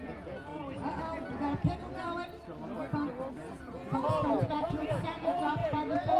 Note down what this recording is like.
behind the baseball backstop, in the bleachers, classic baseball, no gloves, hand-turned bats, and a casual atmosphere...